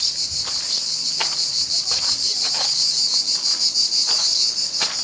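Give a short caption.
Insects chirring in a dense, steady, high-pitched drone from the surrounding pines, with irregular light footsteps.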